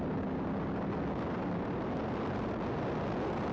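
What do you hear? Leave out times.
Factory Five Cobra replica race car's V8 running hard, heard onboard at racing speed, buried in heavy wind rush on the microphone.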